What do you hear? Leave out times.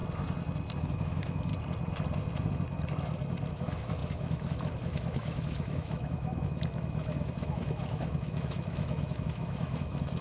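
A boat's motor runs at a steady low speed, making a continuous, even low drone.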